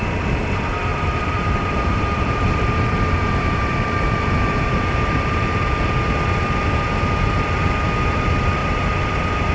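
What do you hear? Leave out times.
Motorcycle at road speed: a steady engine drone with heavy wind rumble on the microphone.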